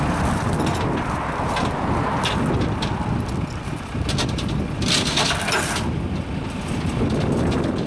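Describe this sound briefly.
Case skid steer loader's engine running as it drives up the ramps onto a trailer, with wind rumbling on the microphone.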